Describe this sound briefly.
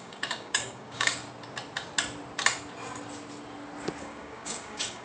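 Quick irregular clicking and rattling of a Hampton Bay Tripoli ceiling fan's pull chain and switch housing as a hand works them, some twenty clicks, with the fan's motor humming faintly underneath.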